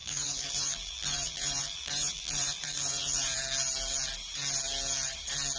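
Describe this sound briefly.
Dremel-type rotary tool spinning a sanding drum against cured epoxy resin on an aluminium dynamo housing.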